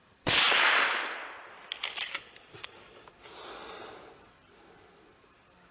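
A single .22 LR rimfire shot from an FN Browning Trombone pump-action rifle, its sharp crack fading over about a second. About a second and a half later comes a quick run of metallic clicks as the pump slide is worked to eject the case and chamber the next round, then one more click.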